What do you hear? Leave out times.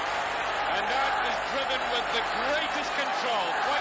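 Large football stadium crowd cheering and shouting after a goal, a dense steady roar of many voices with no single voice standing out.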